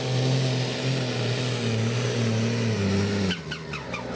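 Fendt farm-class pulling tractor's diesel engine running flat out under the load of the weight sled, its pitch sagging slightly, then dropping off abruptly about three and a half seconds in as the pull ends.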